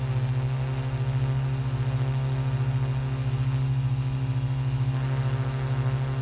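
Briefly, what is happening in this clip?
Electric motors and propellers of a Q800 multirotor, heard from the aircraft itself, running with a loud steady drone while it hovers.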